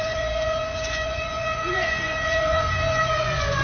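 A siren holding one steady tone, then starting to fall in pitch near the end, over a low rumble.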